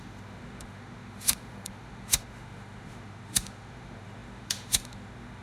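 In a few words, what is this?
clicks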